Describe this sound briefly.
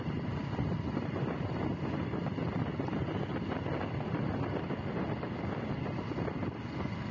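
Steady wind rush and road noise from a moving vehicle.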